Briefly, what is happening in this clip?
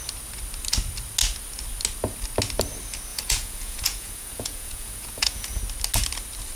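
Lego Technic plastic parts clicking and snapping as a beam is pressed onto the pins of a pneumatic engine model: a string of irregular sharp clicks.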